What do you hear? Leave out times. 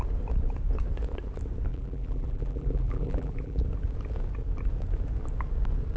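Close-miked ASMR mouth sounds: a dense run of small wet clicks and smacks, with a steady low rumble underneath.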